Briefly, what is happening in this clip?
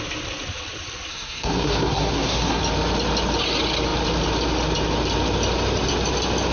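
Tractor engine running steadily, driving a belt-driven tubewell pump, with a fast rattling tick over the low rumble. The pump is being primed and is not yet drawing water.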